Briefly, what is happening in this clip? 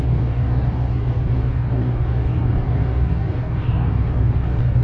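Steady low engine hum, a motor running without a break.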